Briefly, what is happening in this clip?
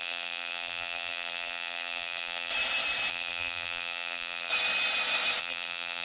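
Corded electric drill mounted on a timber-framing boring machine, running steadily at full speed as it bores into a timber beam: an unbroken high motor whine over the noise of the bit cutting.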